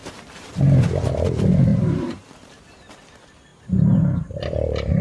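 Jaguars growling in two long, rough bursts, about a second in and again near the end: the aggressive snarling of a courtship encounter between a male and a female, where the urge to mate clashes with the urge to fight.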